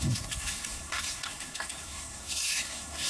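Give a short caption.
Irregular clinks, taps and scrapes of hard objects, some with a short metallic ring.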